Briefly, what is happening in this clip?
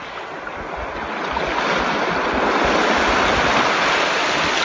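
Small sea waves breaking and washing up a sandy beach.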